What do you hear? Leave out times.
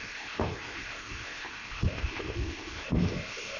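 Footsteps on wooden floorboards.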